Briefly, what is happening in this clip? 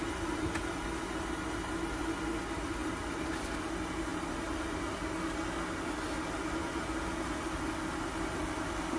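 Steady running noise of a vehicle, with a constant low hum and no breaks.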